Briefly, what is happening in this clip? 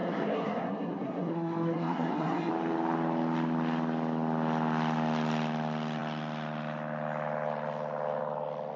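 Cessna 172S Skyhawk SP's four-cylinder piston engine and propeller climbing out past the camera.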